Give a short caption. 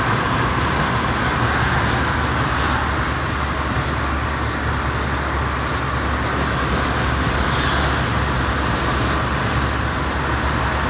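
Steady road and engine noise of a moving car, heard inside the cabin.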